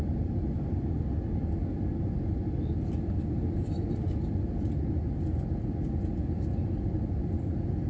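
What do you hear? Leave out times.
Steady cabin noise of an Airbus A321 with IAE V2500 engines on final approach, flaps extended: a constant low rumble of engines and airflow.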